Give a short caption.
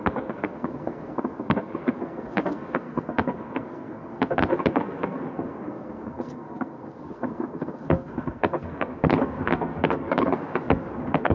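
Fireworks display.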